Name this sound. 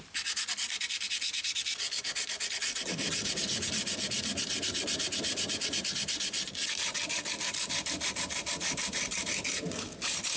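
sandpaper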